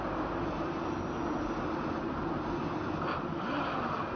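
Car driving in traffic, its steady engine and road noise picked up by a dashcam inside the cabin. A couple of short sharper sounds come in about three and a half seconds in.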